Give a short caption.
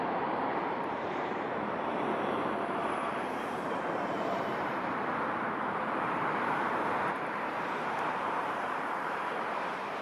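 A Boeing 737 airliner's CFM56 turbofan jet engines pass low overhead on final approach.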